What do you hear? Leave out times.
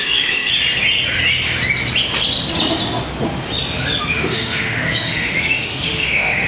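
Several caged greater green leafbirds (cocak ijo) singing against one another in a contest: a dense, overlapping, unbroken stream of high chirps, whistles and trills.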